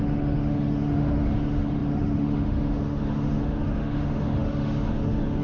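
Motorboat engine running steadily under way, a constant hum with no change in speed.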